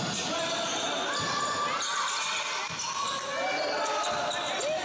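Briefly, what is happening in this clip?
Basketball bouncing on a sports hall's wooden court during play.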